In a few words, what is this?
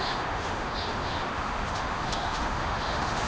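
footsteps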